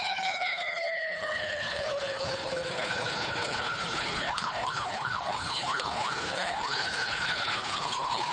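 A siren with a steady tone and overtones slides slowly down in pitch for about five seconds. It then breaks into a fast up-and-down warble for about two seconds, climbs back to its high note and begins sliding down again, over steady street noise.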